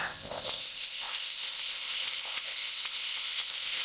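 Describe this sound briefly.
Tuna cubes and vegetables sizzling in hot oil on a black sizzling plate, a steady hiss with scattered pops.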